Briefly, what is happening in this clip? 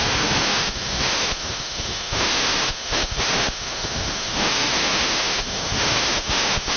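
Angle grinder with a thin cutting disc slicing through 1.2 mm thin-wall square tubing along a curved line: a harsh, steady grinding hiss.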